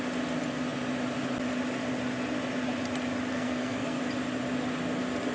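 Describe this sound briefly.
A steady mechanical hum with one constant low tone over a hiss of noise, unchanging throughout.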